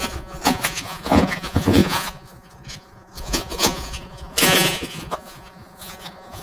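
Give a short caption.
Hands opening the packaging of a small HO-scale model house: irregular rustling, rubbing and tearing with scattered clicks and knocks.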